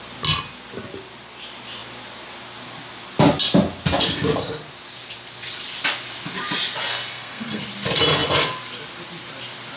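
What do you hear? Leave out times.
Metal scraping and tapping on a stainless steel pot as cake batter is poured out into a foil tray. Scattered light clicks come first.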